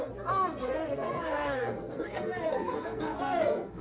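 Several people talking over one another: overlapping crowd chatter in a room.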